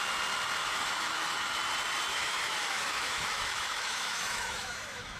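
Porter-Cable circular saw driving a Hercules beam-cutter chain and bar, cutting through a wooden beam with a steady high whine. About two and a half seconds in, the trigger is released and the whine falls in pitch as the motor and chain coast down.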